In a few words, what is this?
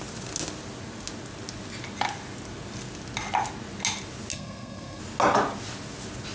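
kitchen utensils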